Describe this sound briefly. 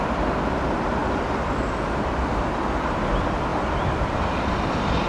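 Steady rumble and hiss of a freight train running, at an even level throughout.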